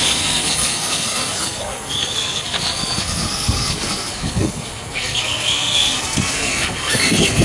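Traxxas Bigfoot RC monster truck's electric motor whining in stretches as it drives across grass, the pitch wavering up and down with throttle, with a few low thumps near the end.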